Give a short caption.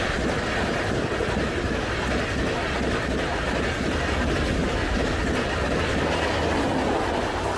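Indian express train's locomotive horn: a short blast.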